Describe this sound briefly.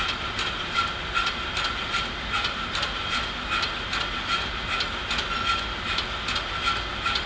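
B&W two-stroke marine main engine, rated 7600 kW, running at 51 rpm: a steady engine-room din with a high whine and continuous rapid ticking.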